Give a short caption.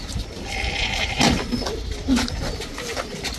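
A flock of black-headed sheep bleating several times.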